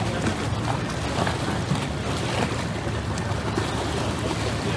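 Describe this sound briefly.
A small boat under way on a canal: a steady rush of water and wind noise on the microphone, with faint voices.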